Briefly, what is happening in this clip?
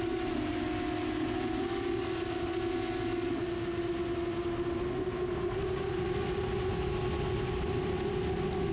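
Source One 7-inch FPV quadcopter's EMAX 2807 1500Kv brushless motors and 7-inch tri-blade props in flight: a steady buzzing whine over rushing air.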